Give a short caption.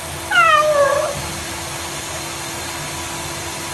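Tap water running steadily into a filled sink where a cat is lying.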